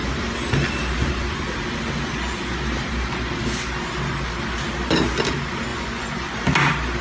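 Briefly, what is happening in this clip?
A low steady hum with two sharp knocks of dishes set down on a table.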